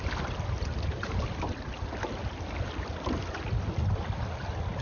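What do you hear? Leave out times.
Wind buffeting the microphone in an open fishing boat, a constant low rumble.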